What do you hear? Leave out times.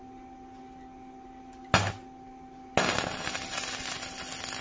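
Stick welding arc at about 50 amps.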